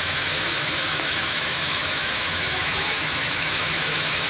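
Steady sizzling hiss of boneless chicken frying in a pan on the stove, with a faint low hum under it.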